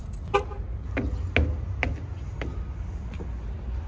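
Footsteps of canvas shoes on asphalt, about two steps a second, over a steady low rumble. A brief pitched toot comes about half a second in.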